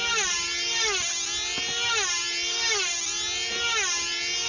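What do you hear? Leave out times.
Several control-line team-racing model aircraft engines (2.5 cc two-stroke diesels) whining as the models fly round the circle, the pitch rising and falling again and again as each model passes.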